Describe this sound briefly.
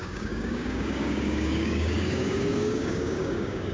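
Peterbilt 320 automated side-loader garbage truck, powered by natural gas, running while its hydraulic arm lifts and tips recycling carts, with repeated clanks and knocks from the cart and arm.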